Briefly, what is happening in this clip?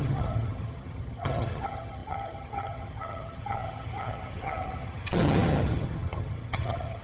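Aerial firework shells bursting.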